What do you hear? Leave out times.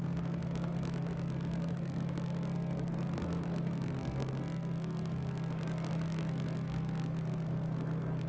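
Buell XB9SX's 984 cc V-twin engine running steadily, recorded from on the motorcycle at cruising speed.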